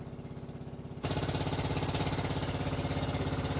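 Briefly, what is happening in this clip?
Motor boat (bangka) engine running steadily at constant speed with a fast, even pulsing beat.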